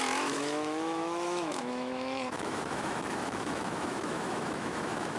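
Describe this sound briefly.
Tuned BMW M4 Competition's twin-turbo straight-six, on upgraded turbos with a catless downpipe, pulling hard several times with the revs climbing and dropping at each gearchange, with steady cruising between the pulls.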